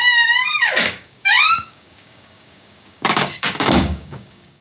Closing squeaky door
closing a squeaky door
close, closing, clunk, creak, creaky, door, open, opening, shut, squeak, squeaky, wood, wooden